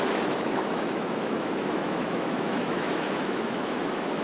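Steady wash of ocean surf breaking on a sandy beach.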